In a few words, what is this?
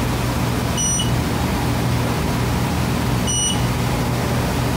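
CMM beep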